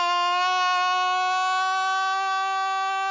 Speech > Solo speech
VOXScrm-Blue Snowball Microphone, CU Scream, Long Nicholas Judy TDC
A long scream.
Blue-brand, Blue-Snowball, long, male, scream